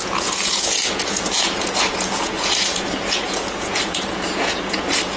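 Biting into and chewing raw leafy greens: a run of crisp crunches, the loudest about a second in, then softer chewing.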